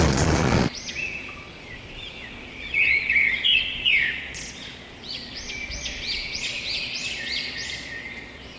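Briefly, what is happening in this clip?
Outdoor garden ambience.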